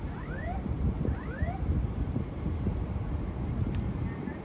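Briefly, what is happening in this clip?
Wind buffeting the microphone, a steady low rumble.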